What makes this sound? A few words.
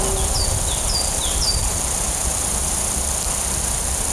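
bird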